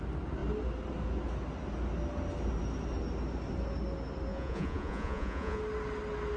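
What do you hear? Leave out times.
Interior running sound of a Keikyu 1000 series electric train with Toshiba IGBT-VVVF traction equipment: a deep rumble of wheels on rail.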